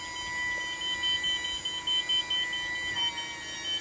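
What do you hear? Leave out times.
Hydraulic pump motor of a Nissan Interstar factory tipper body whining steadily while its ram raises the tipping body.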